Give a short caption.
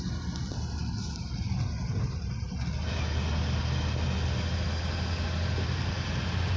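The supercharged straight-six engine of a 1938 Graham Sharknose running under way, heard from inside the cabin.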